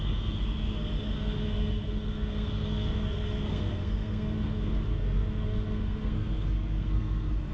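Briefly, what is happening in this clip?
Volvo EC220E excavator's diesel engine running steadily, heard from inside the cab as the boom works a paving-stone laying grab, with a whine that comes and goes.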